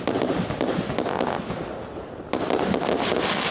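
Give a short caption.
Hallmark Annual Gala 224-shot compound firework cake firing: a long string of sharp shots as its tubes launch and burst, one after another.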